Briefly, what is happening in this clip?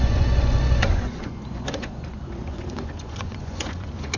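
Motorcycle engine running steadily.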